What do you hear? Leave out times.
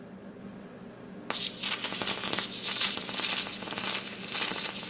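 High-voltage arc from a flyback transformer, drawn with a metal rod to the lead of a string of LEDs, sizzling and crackling in three bursts.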